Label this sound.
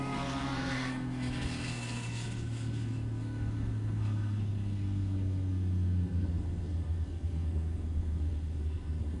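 car engine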